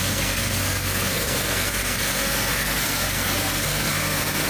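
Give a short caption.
Coil nail production machinery running: a steady, loud mechanical din.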